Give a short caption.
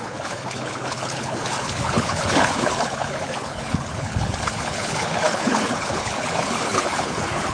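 Small sea waves lapping and trickling among shoreline rocks. A faint steady low hum runs underneath for most of the first two-thirds.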